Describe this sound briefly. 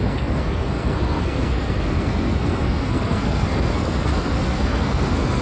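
Large waterfall plunging over a cliff close by: a loud, steady rush of falling water.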